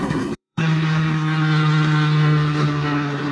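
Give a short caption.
Single-engine light propeller plane landing.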